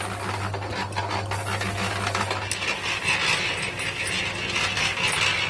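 Electric cement mixer's motor humming steadily. About two and a half seconds in it gives way to the scraping and small clicking knocks of old mortar being chipped out of stone wall joints with a hand tool.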